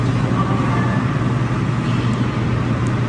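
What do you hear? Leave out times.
Steady low machine hum over an even hiss: the background drone of an indoor swimming pool room.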